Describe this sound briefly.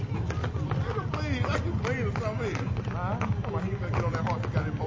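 Horses' hooves clopping on packed dirt as several ridden horses walk past, with a steady low hum underneath and the chatter of people talking.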